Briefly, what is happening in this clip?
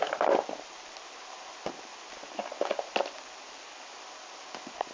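Handling noise: small rubber erasers being picked up, shuffled and set down among others on a fabric blanket, heard as scattered clicks and rustles.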